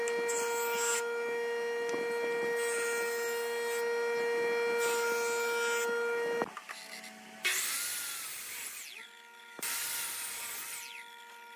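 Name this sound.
jointer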